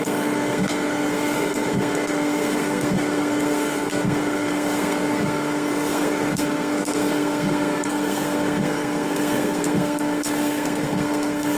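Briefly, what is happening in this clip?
Steady machine hum, like a motor-driven blower.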